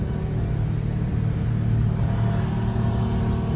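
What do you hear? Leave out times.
Motorboat engine running steadily under way, a low hum over the rush of hull and water.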